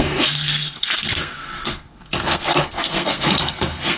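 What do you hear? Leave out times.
A hand roller and a hand pressing a foil-faced bitumen sound-deadening sheet onto a plastic sewer pipe: continuous irregular rubbing, scraping and crinkling of the foil.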